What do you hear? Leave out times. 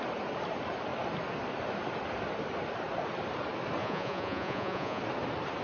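Fast-flowing river rapids rushing steadily past, an even wash of water noise that does not change.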